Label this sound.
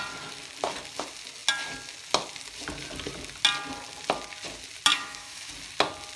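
wok and spatula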